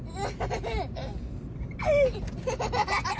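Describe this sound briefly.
Young boys laughing in three bouts.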